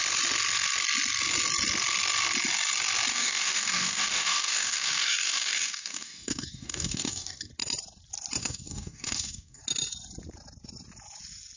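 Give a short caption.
Electric demolition hammer with a chisel bit breaking up a concrete slab: a rapid, continuous hammering rattle with a steady whine.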